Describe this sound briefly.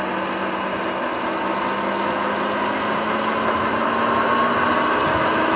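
Sur-Ron X electric dirt bike's motor and drivetrain whining under way on pavement, over wind and tyre noise.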